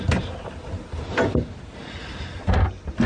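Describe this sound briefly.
Irregular clicks and knocks of a heavy battery cable's ring lug being fitted onto a battery kill-switch post, with the nut spun on by hand and the stiff cable knocking against the sheet-metal panel.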